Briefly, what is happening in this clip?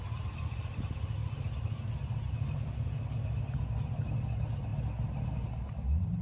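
1973 Chevrolet Corvette's V8 engine running.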